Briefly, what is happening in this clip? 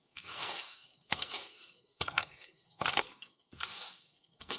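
Hand hoe chopping into dry leaf litter and soil and scraping it away while clearing ground.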